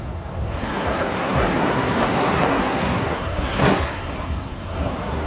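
Rushing, splashing water with wind buffeting the microphone, swelling and fading, and a brief louder burst about four seconds in.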